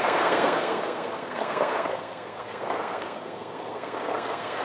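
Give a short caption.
Heavy surf breaking on rocks and concrete tetrapods, rising and falling in surges of crashing water.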